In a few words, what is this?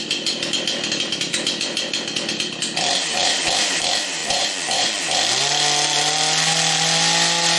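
chainsaw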